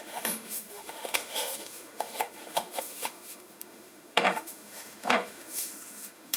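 Kitchen clinks and knocks as a measuring spoon and spice jars are handled and set down beside a glass mixing bowl: a scatter of light clicks, with two louder knocks about four and a half and five and a half seconds in.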